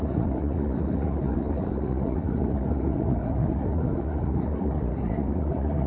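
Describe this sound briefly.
Cabin drone of a Bombardier Dash 8-100's twin turboprop engines and propellers, heard inside the cabin beside the engine: a steady low hum with a faint steady higher tone over it.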